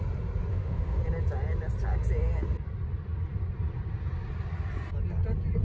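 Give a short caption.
Steady low rumble of road and engine noise heard from inside a moving car.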